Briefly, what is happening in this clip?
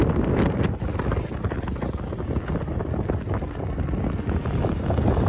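Wind buffeting the microphone of a camera mounted on a moving electric scooter.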